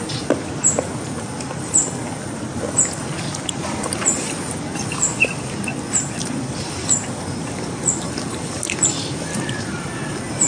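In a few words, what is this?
chirp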